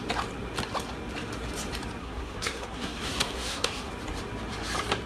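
A cardboard box being opened and handled, with contents sliding out: scattered short rustles, scrapes and light taps of packaging.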